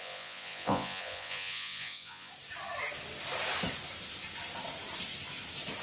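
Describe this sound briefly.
Glasses, plates and cutlery clinking and knocking as a dishwasher is unloaded, in many separate strikes.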